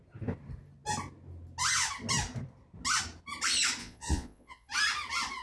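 A dog chewing a squeaky toy: a quick run of about ten short squeaks, roughly two a second.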